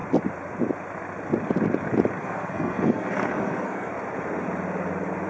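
Swedish Rc-class electric locomotive approaching with a train of timber wagons: a steady rumble mixed with irregular low thumps of wind on the microphone, and a low electric hum setting in about three and a half seconds in.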